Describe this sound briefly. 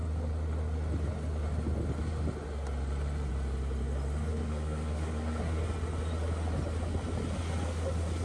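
Heavy diesel earthmoving machinery running at work with a steady low drone, its engine note rising and falling several times as it is worked.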